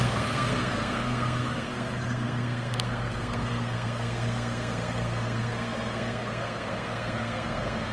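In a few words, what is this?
fire truck siren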